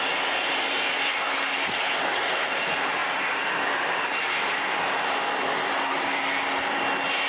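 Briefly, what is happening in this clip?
Electric air blower running steadily with a constant whine, blasting air through the fins of a dehumidifier's dusty coil to blow the dirt out.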